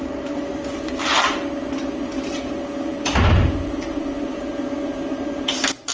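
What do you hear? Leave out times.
Electric arc welding on a steel caster bracket.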